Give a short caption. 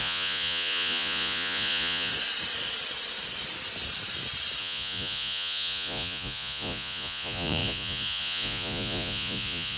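Steam locomotive giving off a steady hiss of escaping steam that swells and eases a few times, over a low irregular rumble.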